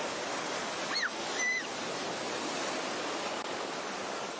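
Shallow surf washing steadily around a child and a wading dog, with two short high-pitched cries a little over a second in.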